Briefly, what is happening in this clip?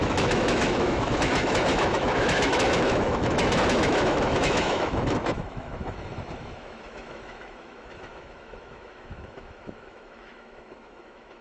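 Two coupled EN57 electric multiple units passing close by at speed.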